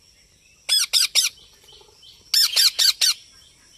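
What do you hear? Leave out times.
Indian ringneck parakeet calling: quick runs of sharp, high repeated notes in several bursts.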